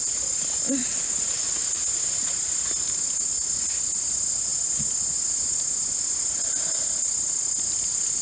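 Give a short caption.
Insects trilling in one steady, high, continuous chorus, with a few faint clicks here and there.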